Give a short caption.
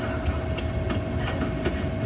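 Steady low rumble with a constant hum, and faint voices in the background.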